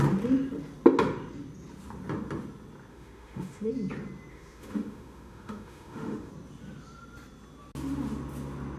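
An aluminium baking tray handled on a gas stove grate, with one sharp metal knock about half a second in, amid faint voices.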